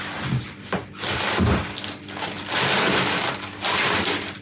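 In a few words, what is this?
glass dish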